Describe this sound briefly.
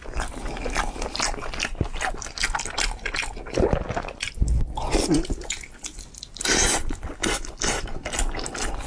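Close-miked biting and chewing of braised pork intestine rolls: wet, sticky mouth sounds with many irregular short clicks.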